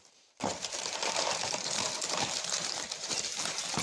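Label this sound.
packing paper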